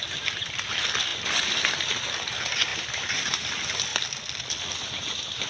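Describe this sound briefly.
Pigs rooting and feeding in a heap of wet water hyacinth: steady rustling and wet crackling of leaves and stems, with many small clicks.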